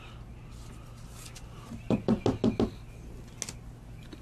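A quick run of about six knocks on the tabletop, all within under a second, as trading cards in a plastic toploader are handled, followed a second later by one sharp click.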